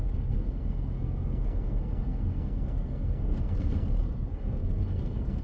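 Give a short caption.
Steady in-cab drone of engine and tyre noise from a Mercedes-Benz Sprinter van cruising on an asphalt highway.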